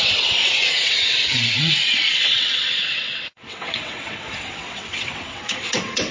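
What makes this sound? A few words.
hammer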